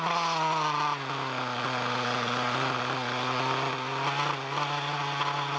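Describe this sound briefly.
Novarossi glow-fuel two-stroke engine of a Kyosho Inferno MP9 TKi3 1/8-scale buggy, heard close up from the car itself.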